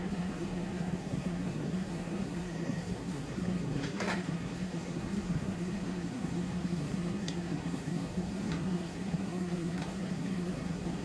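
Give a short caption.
Steady motor hum with a few light clicks.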